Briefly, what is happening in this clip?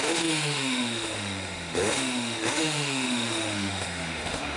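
Simson moped's single-cylinder two-stroke engine, tuned with a Spawak 70 cc cylinder and a 16 mm Dellorto carburettor, idling.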